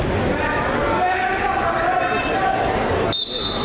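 Gymnasium crowd noise at a wrestling match: spectators and coaches shouting over a steady hall babble.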